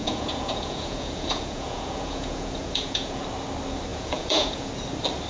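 Small clicks and knocks from handling a hot glue gun while a new glue stick is loaded into it, with one sharp, much louder click about four and a half seconds in.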